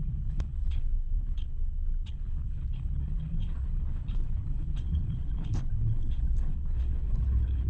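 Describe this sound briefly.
Low, steady rumble inside the cab of a PESA Swing 122NbT low-floor tram.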